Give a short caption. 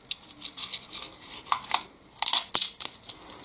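Wooden cocktail sticks rattling and scraping against each other in a plastic holder as one is picked out.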